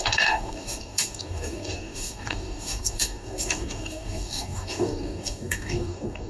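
A brief clatter near the start, then faint scattered clicks and taps as whole almonds are picked up and laid by hand on kheer in a dish.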